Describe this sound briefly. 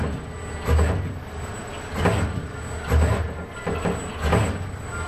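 ABB industrial robot arm moving its painting brush in short repeated moves.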